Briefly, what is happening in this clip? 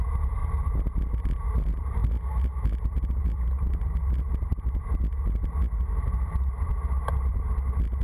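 Steady low wind rumble buffeting the microphone of a camera on a fast bicycle descent, mixed with road rumble from the asphalt.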